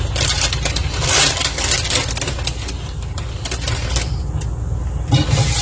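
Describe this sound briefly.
Kitchen tap running into a sink, with a few knocks.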